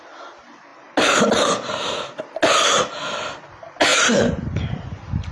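A man coughing three times, loudly, about a second and a half apart.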